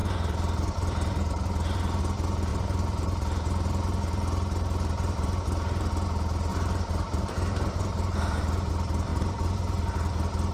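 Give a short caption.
A 2013 Polaris RZR 800 LE's twin-cylinder engine idling steadily, heard from the driver's seat.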